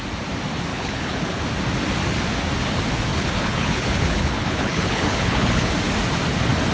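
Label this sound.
ocean waves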